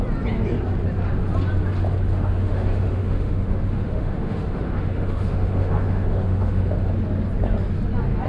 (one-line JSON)
{"title": "essen, kettwiger street, passengers", "date": "2011-06-09 11:49:00", "description": "Gehen in der Einkaufszone. Schritte und Bemerkungen von Fussgängern an einem frühen Nachmittag.\nWalking in the shopping zone.\nProjekt - Stadtklang//: Hörorte - topographic field recordings and social ambiences", "latitude": "51.46", "longitude": "7.01", "altitude": "83", "timezone": "Europe/Berlin"}